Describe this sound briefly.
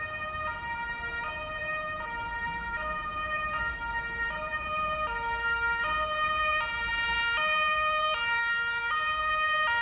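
Two-tone emergency siren of German fire-service vehicles (Martinshorn) sounding.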